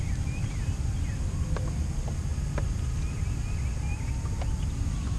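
Outdoor lake ambience: a steady low rumble, with a few light clicks and knocks of tackle being handled in a kayak. A bird repeats short falling chirps in small runs.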